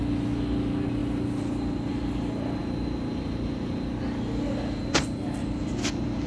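Steady low mechanical hum of the room, with two sharp clicks, the first a little after four and a half seconds in and the second about a second later.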